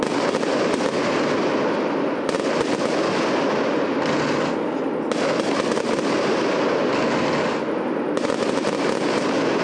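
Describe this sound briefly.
Professional fireworks display: a loud, unbroken barrage of shell bursts and crackling, one sharp report after another with no pause.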